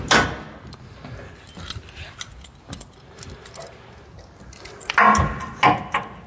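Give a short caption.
Steel C-clamp being fitted and screwed tight against an aluminum truck skid in a pickup bed: irregular metallic clinks, taps and knocks, with a few louder clanks that ring briefly.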